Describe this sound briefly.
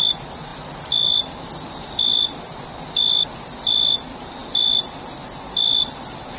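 Crickets chirping.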